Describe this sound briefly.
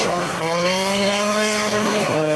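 Several vintage two-stroke snowmobile engines racing together. Their pitches rise and fall as the sleds speed up and slow through the turns.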